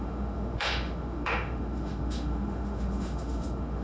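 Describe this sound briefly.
Hands sprinkling flour into a towel-lined bowl.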